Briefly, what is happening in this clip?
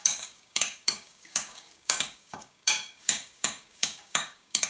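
Metal spoon clinking and scraping against a glass mixing bowl while stirring a stiff, crumbly dough.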